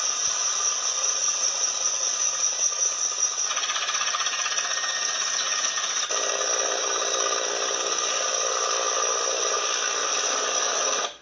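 Russian military helicopters, a Ka-52 and Mi-8s, running: loud steady turbine whine with rotor noise. The sound changes abruptly about four and six seconds in and stops suddenly near the end.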